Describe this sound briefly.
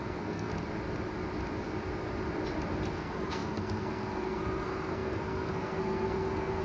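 Tobu 10030 series electric train running at speed, heard from inside the passenger car: a steady rumble of wheels on rail with an even hum at a couple of pitches and a few sharp clicks.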